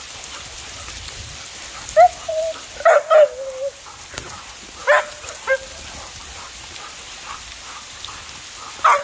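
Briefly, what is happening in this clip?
Dogs yipping and barking in short bursts during play.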